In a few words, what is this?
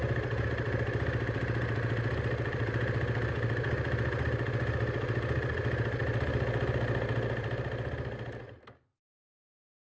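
motorcycle engine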